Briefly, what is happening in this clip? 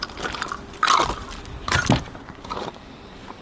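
Handling noise from a DP-12 pump shotgun: a string of irregular clicks and knocks as the gun is carried and set down on the shooting bench.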